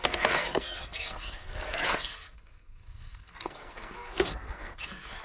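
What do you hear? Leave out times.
High electric whine of an RC rock crawler's Hobbywing Fusion SE 1800 brushless motor, rising and falling in short bursts as the throttle is worked.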